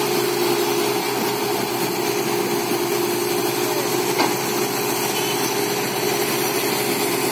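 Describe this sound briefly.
Heavy diesel engine running steadily, its pitch wavering slightly now and then.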